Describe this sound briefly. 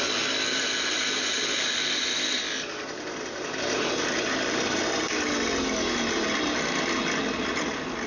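Drill press running and boring holes into a wooden block with a 7/16-inch bit: steady motor hum with the noise of the bit cutting.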